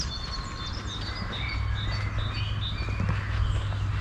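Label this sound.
bird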